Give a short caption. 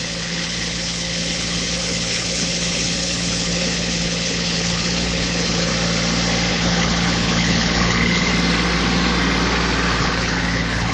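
Kubota Aste A-195 compact tractor's diesel engine running at a steady speed under load while pulling a plough through the soil. It grows louder as the tractor passes close by.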